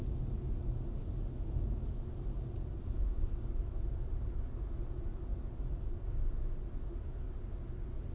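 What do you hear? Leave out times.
Steady low rumble of a car's tyre and road noise at about 80 km/h, heard from inside the cabin through a dashcam microphone.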